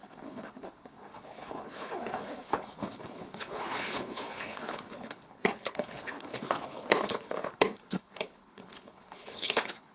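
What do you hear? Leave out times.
Cardboard box being opened and unpacked by hand: flaps and card scraping and tapping, with paper and plastic wrapping crinkling and several sharp knocks.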